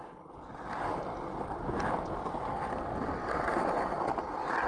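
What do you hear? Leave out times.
Skateboard wheels rolling over painted concrete, a rough rumble that rises and falls with speed, with frequent sharp clicks and knocks from the board.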